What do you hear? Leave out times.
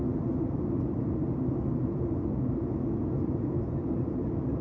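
Steady cabin noise inside a Boeing 737 MAX 8 on approach: rushing airflow and the hum of its CFM LEAP-1B engines.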